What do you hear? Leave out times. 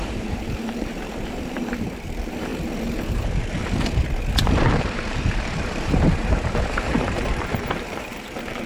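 Mountain bike riding down a dirt trail: continuous tyre and trail rumble with irregular knocks and rattles from bumps.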